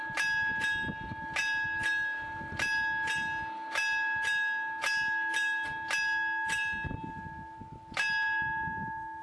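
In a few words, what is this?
level crossing bell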